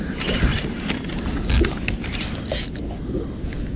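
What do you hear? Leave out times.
Daiwa saltwater spinning reel worked by hand, its handle turned in short spells, with irregular clicks and knocks from the reel and rod being handled.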